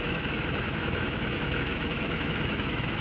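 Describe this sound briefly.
Boat engine idling with a steady hum.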